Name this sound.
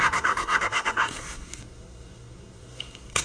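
highlighter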